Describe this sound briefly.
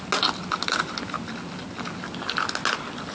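A dog chewing raw lamb and a young goat's shank, its back teeth crunching through the still-soft bone with irregular sharp cracks.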